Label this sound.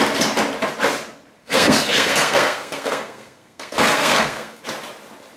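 cat tunnel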